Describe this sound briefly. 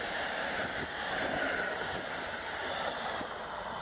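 A train passing at speed with a loud rush of wheel and air noise. After a cut, red DB Regio double-deck coaches roll past the platform with a steadier, lower rumble on the rails.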